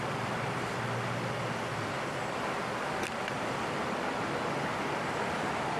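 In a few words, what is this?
traffic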